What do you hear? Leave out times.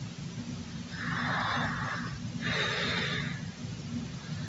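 Heavy, noisy breathing.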